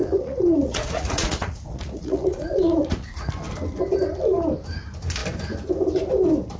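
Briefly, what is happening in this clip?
Domestic pigeons cooing over and over, in clusters of two or three calls that fall and rise in pitch, with short gaps between. A few brief bursts of noise cut in.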